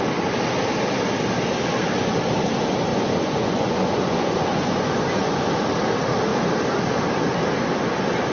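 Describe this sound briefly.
Ocean surf: waves breaking and washing in a steady rush of noise.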